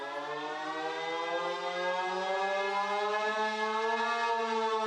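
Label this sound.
sustained tone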